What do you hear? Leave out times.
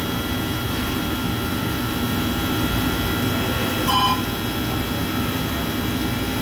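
Steady low machine hum.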